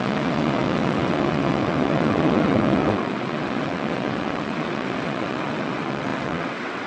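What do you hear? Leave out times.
Ocean surf breaking and washing ashore.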